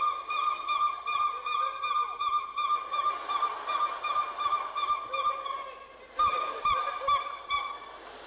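A small wind pipe held on one high, reedy note that wobbles about four times a second, breaking off about five and a half seconds in. It is followed by three short, loud honks of the same note and then a stretch of hissing noise.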